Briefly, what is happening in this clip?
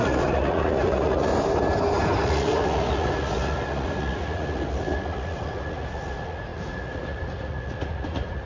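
Washington Metro Red Line train pulling out of the station and accelerating away, its motor whine rising in pitch over a wheel and track rumble.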